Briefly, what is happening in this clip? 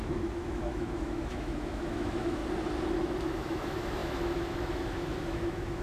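Steady low rumble of a passenger ferry under way, with a held hum over it that does not change.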